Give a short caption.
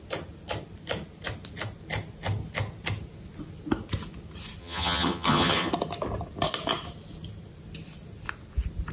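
Small plastic clicks and taps from handling a pineapple-shaped plastic container and tools over a slime tray.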